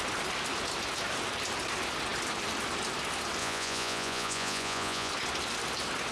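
Steady hiss with faint, scattered ticks, with no distinct event standing out.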